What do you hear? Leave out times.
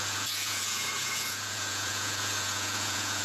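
Electric belt grinder running while a forged steel spear blade is ground against its belt.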